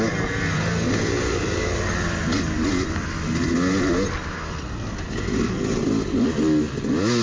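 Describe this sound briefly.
Yamaha YZ250 motocross bike engine heard onboard while riding a dirt track, the revs climbing and dropping off again and again as the rider throttles through shifts, jumps and corners, with wind rushing over the microphone.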